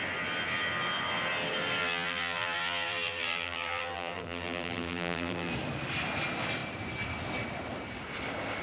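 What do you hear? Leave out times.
Twin-engine narrow-body jet airliner climbing away after take-off.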